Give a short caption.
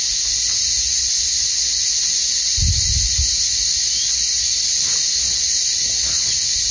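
A steady, high-pitched drone of insects in surrounding bushland.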